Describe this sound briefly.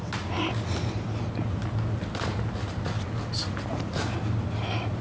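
Scattered faint scuffs and small knocks of feet shifting on a wooden floor and clothing rustling as two people grapple in push hands, over a steady low hum.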